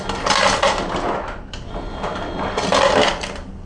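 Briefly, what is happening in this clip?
Ice dispenser dropping ice cubes into a plastic cup in three clattering bursts, over a steady machine hum.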